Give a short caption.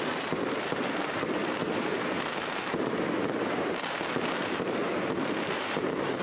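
Aerial fireworks display: a dense, continuous barrage of shell bursts and crackling, many bangs in quick succession with no pause.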